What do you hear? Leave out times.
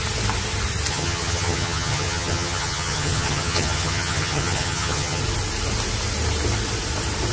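Potato slices frying in hot oil in a pan, a steady sizzle.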